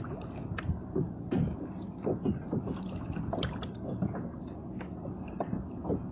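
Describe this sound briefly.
Small waves lapping and slapping irregularly against the hull of a small fishing boat.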